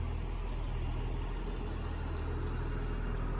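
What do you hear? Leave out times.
Kiya 97 series rail-transport diesel railcar pulling away and passing at low speed, its diesel engines giving a steady low drone.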